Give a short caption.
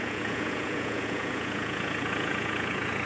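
Swaraj 744 FE diesel tractor running steadily while it drives a wheat thresher.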